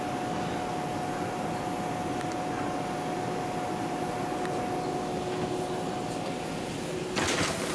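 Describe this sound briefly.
Bombardier R142 subway car heard from inside as it brakes along a station platform: steady rumble and rail noise with a constant whine.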